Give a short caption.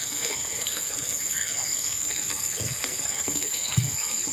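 Muddy pond water sloshing and splashing as a person wades waist-deep and works a landing net.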